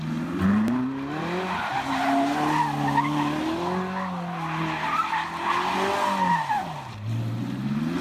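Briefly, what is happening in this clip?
Ferrari 458 Spider's naturally aspirated V8 revving up and down as the car drifts in circles, its tyres squealing.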